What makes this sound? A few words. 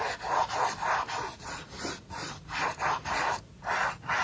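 paintbrush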